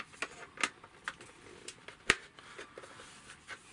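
A plastic stand being fitted onto the back of a small portable TV: a few light plastic clicks and handling knocks, with one sharp snap about two seconds in.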